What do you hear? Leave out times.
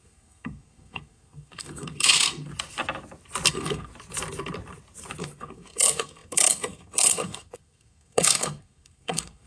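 Cordless drill driving a screw through a round magnet into a laminated particleboard panel, in a series of short trigger bursts, the last four brief and sharp.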